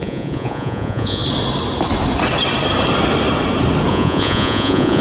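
Badminton doubles rally: sneakers squeaking on the court floor, with a few sharp racket strikes on the shuttlecock.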